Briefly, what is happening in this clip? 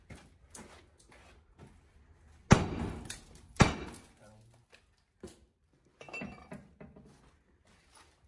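Sledgehammer blows on a bulletproof glass door panel: heavy thuds with a glassy crackle as the glass cracks further but holds.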